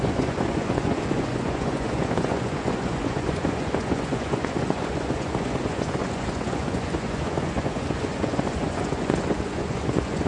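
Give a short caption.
Heavy rain falling steadily on a wet brick-paved street, a dense even hiss of rain on hard surfaces.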